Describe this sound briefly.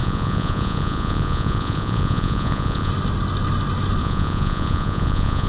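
Steady engine and road noise inside a Dodge pickup's cab while driving on a wet highway: a constant low rumble with a steady hum.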